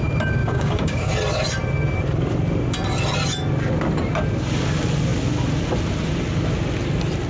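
Scattered clicks and scrapes of utensils on a flat metal griddle, then, from about four and a half seconds in, a steady sizzle as a stretched sheet of roti dough fries on the hot oiled griddle. A low hum runs underneath.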